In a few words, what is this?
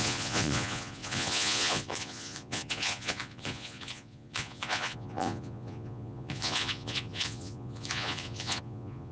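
crunching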